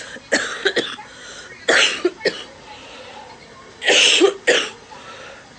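A woman coughing in three short bouts about two seconds apart, each of two or three sharp coughs.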